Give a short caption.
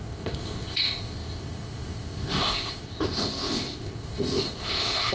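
A metal spoon clinking and scraping against a metal pot as mutton masala is spooned onto the rice layer for dum biryani.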